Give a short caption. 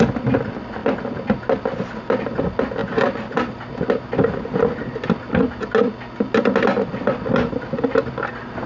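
Screws being backed out of a hard plastic diecast-model display platform while it is handled: a string of irregular small clicks, taps and scrapes of plastic.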